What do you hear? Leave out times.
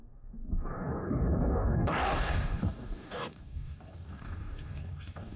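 Cast net being thrown and hauled from a kayak: water sloshing and splashing, with scattered knocks and rattles of net and gear being handled.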